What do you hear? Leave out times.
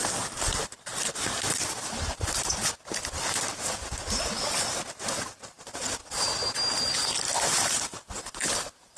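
Footsteps crunching on dry leaf litter and vegetation brushing against the walker on a bamboo-grove path, an uneven crackling rustle with many small snaps.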